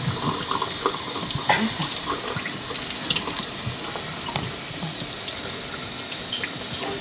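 Kitchen sink tap running steadily while a toddler's hands are washed under the stream, with a few light splashes.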